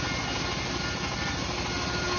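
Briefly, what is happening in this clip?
Homemade bandsaw mill ripping a teak log, the blade cutting through the wood with a steady rasp over the machine's running motor.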